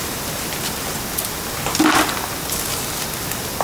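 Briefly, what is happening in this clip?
Handfuls of lumpy raw clay being scooped by hand from wooden tubs and dropped into a plastic bucket: a scattering of short soft knocks and crumbly scrapes.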